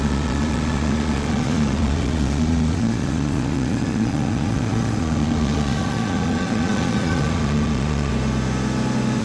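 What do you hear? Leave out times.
Kubota LX2610 compact tractor's three-cylinder diesel engine running steadily at working revs while the front loader digs into and lifts gravel.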